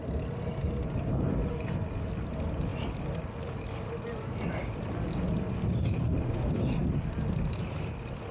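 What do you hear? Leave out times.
Wind rumbling on the microphone of a moving bicycle, with rolling road noise and irregular louder gusts.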